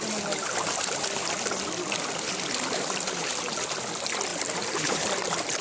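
A dense mass of catfish thrashing and jostling in shallow water, a steady churning of many small splashes and slaps.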